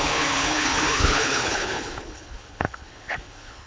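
Small quadcopter drone's electric motors and propellers humming as it touches down, then winding down and fading out about two seconds in as the rotors stop. A couple of faint clicks follow.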